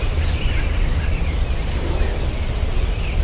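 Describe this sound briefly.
Small birds chirping here and there over a steady low rumble.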